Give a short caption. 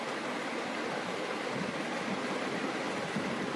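A steady, even hiss of background noise with no distinct events.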